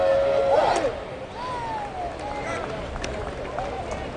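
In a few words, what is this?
stadium crowd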